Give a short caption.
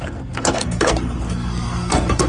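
Rooftop air-conditioning unit starting up.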